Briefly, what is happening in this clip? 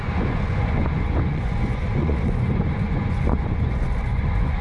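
Wind rushing over the microphone of a bicycle-mounted action camera while riding at about 12–17 mph, a steady low rumble with tyre noise.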